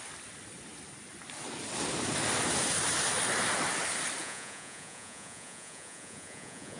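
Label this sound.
surf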